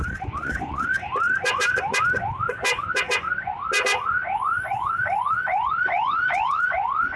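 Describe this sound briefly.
Ambulance siren in rapid yelp mode.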